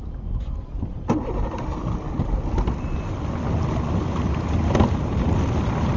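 Small centre-console fishing boat underway: the motor's running mixes with water rushing along the hull and wind on the microphone, a steady noise that sets in after a sharp knock about a second in and grows a little louder, with another knock near the end.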